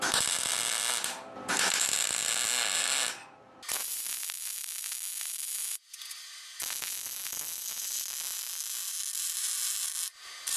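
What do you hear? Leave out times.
Wire-feed welder tacking a steel tube track bar mount onto a truck frame.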